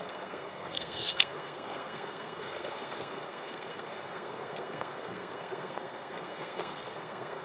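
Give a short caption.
Steady rushing of a river's current over a shallow riffle.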